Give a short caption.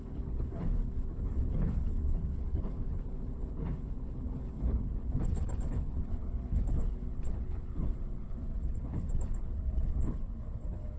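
Inside the motor car of a JR 189 series EMU: the MT54 DC traction motors and gears whine at speed, over a steady rumble of wheels on rail with irregular clacks.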